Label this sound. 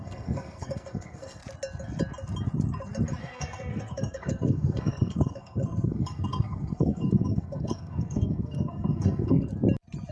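sheep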